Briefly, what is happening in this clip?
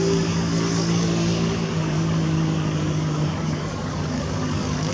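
Steady engine drone.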